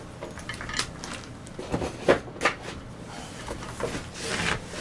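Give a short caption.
Trading cards being handled and set down on a table: faint, scattered clicks and taps.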